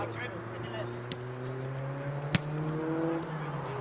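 A football kicked hard once, a sharp smack about two and a half seconds in, over the steady hum of a nearby engine that slowly rises in pitch, with faint shouts from players.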